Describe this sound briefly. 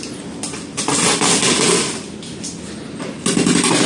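Box cutter scraping and slicing through packing tape on a cardboard box, with tape ripping and cardboard flaps rustling as they are pulled open.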